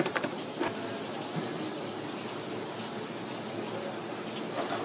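Water running steadily from a shower-head sprayer onto a cutting board, with a few knocks and clatters in the first second.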